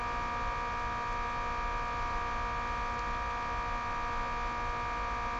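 Steady electrical hum, a constant buzzy drone made of several fixed tones, with nothing else happening.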